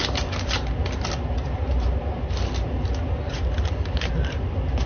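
Rustling and clicking of a trading-card flow pack being opened and its cards handled: a flurry of crinkles and clicks in the first second or so, then a few scattered light clicks.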